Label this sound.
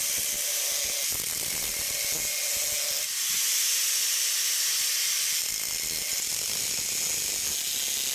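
angle grinder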